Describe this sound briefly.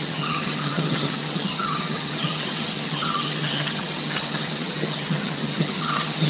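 Forest ambience: a steady high insect drone.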